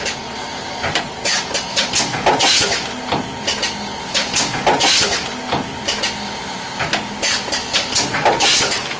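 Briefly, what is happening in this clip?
GGS-118 P5 automatic plastic ampoule filling and sealing machine running.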